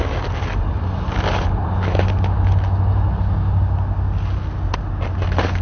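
Street ambience: a steady low rumble of road traffic, swelling for a couple of seconds in the middle. Over it come scattered crunching, scraping steps on a gritty, slushy sidewalk.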